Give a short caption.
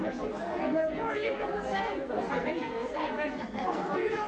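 Many people talking at once in a crowded room: steady, indistinct party chatter with no single voice standing out.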